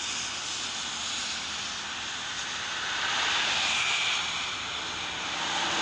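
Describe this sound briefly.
Road and tyre noise of a car driving at highway speed.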